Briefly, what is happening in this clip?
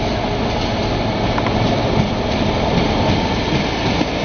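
Dv12 diesel-hydraulic locomotives running past, their SACM MGO V16 four-stroke diesel engines working, with wheels rolling on the rails.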